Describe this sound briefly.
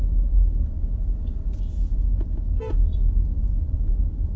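Car cabin noise while driving: a steady low rumble of engine and tyres on the road.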